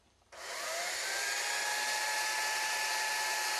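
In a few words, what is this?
power tool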